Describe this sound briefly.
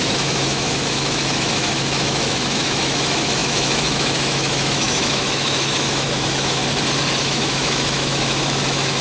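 Light helicopter in cruising flight, heard from inside the cabin: a loud, steady drone of engine and rotor with a strong constant hum.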